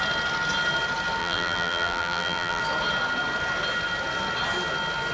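Model train of tank cars running along the layout track: a steady rolling rumble with a constant high whine over it.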